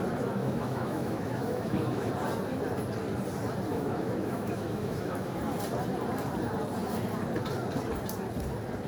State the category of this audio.
Soundscapes > Indoors